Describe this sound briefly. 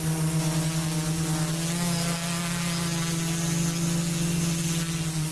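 Motors and propellers of a multirotor camera drone whining steadily, the pitch wavering as the throttle changes.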